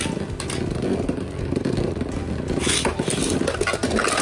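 Beyblade Burst tops, Dynamite Belial and Savior Valkyrie, spinning on a plastic stadium floor with a steady scraping whir. From about three seconds in there are repeated sharp clicks and knocks.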